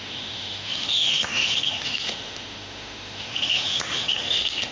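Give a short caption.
Hot air rework gun blowing on a phone circuit board to melt the solder left in the SIM holder's pin holes: a hiss that swells and fades several times, with a few sharp clicks.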